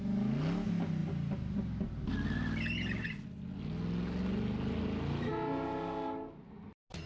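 A Ford Crown Victoria Police Interceptor's V8 engine revving up and down as the car pulls away. A steady horn blast lasts about a second near the end.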